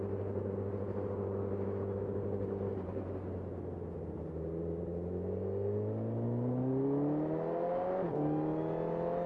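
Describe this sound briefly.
Honda CBR1000RR SP2 Fireblade's inline-four engine through its stock exhaust.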